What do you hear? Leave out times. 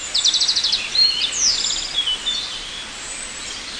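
Small birds chirping and twittering faintly, with short rising and falling notes and a few quick trills, over a low steady hiss.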